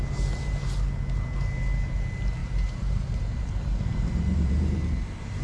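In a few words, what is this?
handling noise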